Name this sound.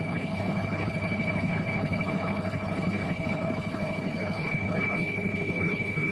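engine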